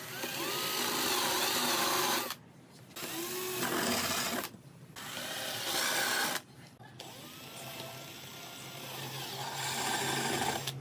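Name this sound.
power tool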